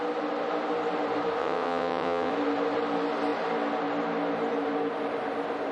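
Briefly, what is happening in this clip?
A pack of NASCAR Cup Series V8 stock cars racing at full throttle, many engine notes layered together.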